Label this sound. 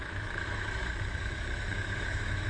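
kart engine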